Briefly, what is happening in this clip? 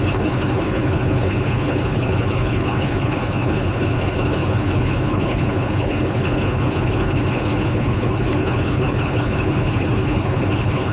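Heavy diesel engines of a Komatsu D155A crawler bulldozer and a large Komatsu mining excavator, running steadily as the dozer pushes soil, with no revving or pauses.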